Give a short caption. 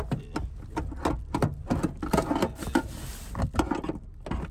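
Quick, irregular clicking and clattering of small hard objects being handled, over the steady low hum of an engine idling.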